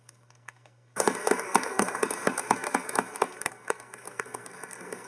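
A crowd applauding, breaking out suddenly about a second in and then gradually thinning.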